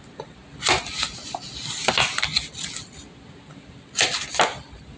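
A few sharp clicks and taps with light rustling between them: one about a second in, another about two seconds in, and two close together near the end.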